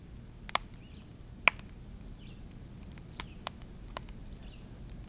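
Wood fire crackling in a fireplace: sharp pops at irregular times over a low steady rumble, the loudest pop about one and a half seconds in.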